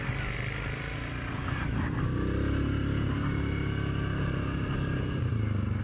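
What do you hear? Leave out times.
Suzuki King Quad ATV engine running under way on a dirt trail, the revs rising and falling with the throttle.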